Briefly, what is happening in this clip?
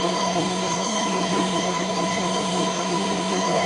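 Silvercrest Monsieur Cuisine Edition Plus food processor's motor running its kneading program on dough, a steady high whine of several tones.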